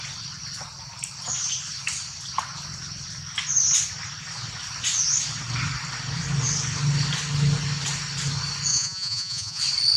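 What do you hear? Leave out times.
Forest ambience: a steady high-pitched insect drone with scattered short bird chirps.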